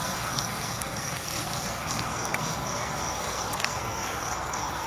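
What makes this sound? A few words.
insect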